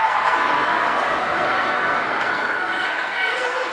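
Ice-rink game sound during play: a steady background of crowd noise with faint held tones and a couple of short pitched calls about three seconds in.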